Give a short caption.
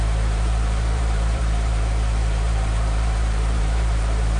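A steady low drone of several held low tones over a deep rumble, from a piece built from field recording and organ.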